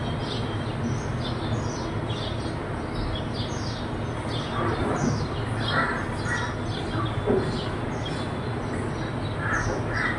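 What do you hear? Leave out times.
House sparrows chirping: many short, quick chirps that run on throughout, with now and then a few lower calls in groups of two or three from other birds.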